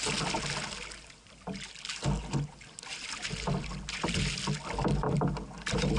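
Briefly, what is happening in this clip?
Water splashing and knocking against a kayak's hull as a hooked catfish is grabbed and handled at the boat's side.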